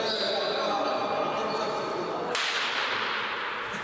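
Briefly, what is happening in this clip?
Basketball game in a small echoing gym: the ball bouncing and players calling out, with a few sharp knocks of the ball.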